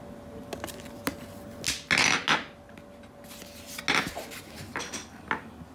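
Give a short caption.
Cardboard packaging of a massage tool being handled and turned over: scattered clicks, taps and short scraping rustles.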